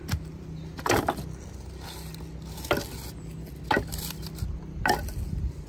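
Dry firewood knocking as pieces are dropped onto a pile: four sharp wooden knocks, one to two seconds apart.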